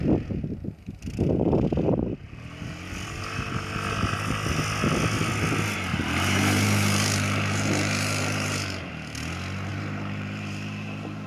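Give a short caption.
Quad bike (ATV) engine revving as it is ridden past on a dirt track.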